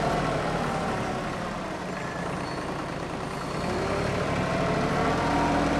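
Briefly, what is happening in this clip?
TYM 2515H compact tractor's diesel engine running at working speed while the tractor digs at trees. Its pitch sags and recovers several times as load comes on and off.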